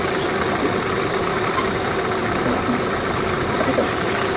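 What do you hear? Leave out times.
Bucket truck's engine idling steadily, a constant hum.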